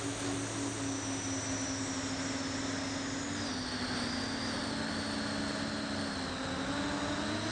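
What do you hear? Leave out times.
Onboard sound of a 5-inch FPV quadcopter in flight, heard from the camera on the drone.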